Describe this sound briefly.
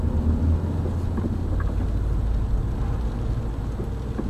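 Car cabin noise on a wet road: a steady low rumble of engine and tyres.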